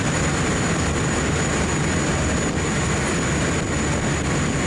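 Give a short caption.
Passenger river-bus running under way: a steady, loud low engine rumble mixed with the rush of water along the hull, over a thin high whine.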